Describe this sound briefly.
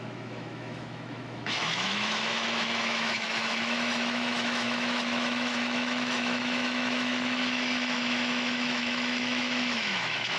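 Countertop blender switched on.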